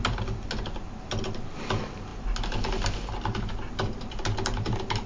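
Typing on a computer keyboard: a run of quick, uneven key clicks as a sentence is typed.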